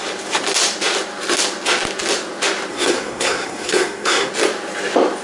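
Scissors snipping through a sheet of foil-faced insulation: a run of short, crisp, crinkly cuts at about three a second.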